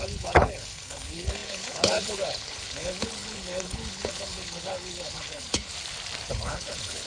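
Food sizzling in hot oil in a karahi while it is stirred with a metal slotted skimmer, which clinks against the pan several times.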